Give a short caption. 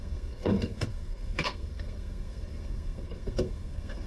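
Irregular clicks and knocks from the metal winding handle of a Glassbot Quarter Master windshield cut-out tool as it is turned by hand.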